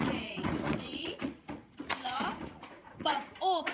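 Hand claps and palms slapping on tables in a call-and-response rhythm routine, with voices over them.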